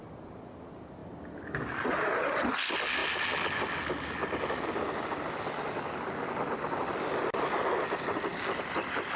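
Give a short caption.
Vintage Tamiya Hornet RC buggy driving on gravel: its brushed 540 electric motor and gearbox whine over the crunch and scrape of tyres on loose stones.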